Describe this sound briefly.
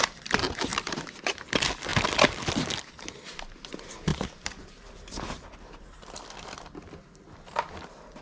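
Clear plastic bags and packaging crinkling and rustling as they are handled, in irregular bursts.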